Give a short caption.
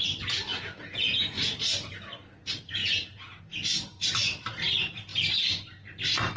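Small birds chirping: many short, high chirps in quick, irregular succession.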